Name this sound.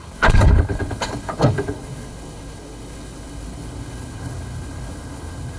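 street ambience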